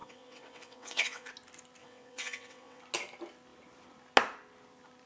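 Eggs being cracked into a glass mixing bowl: a few short crackles as the shell is pulled apart over the bowl, then one sharp knock about four and a half seconds in as the next egg is struck to crack it.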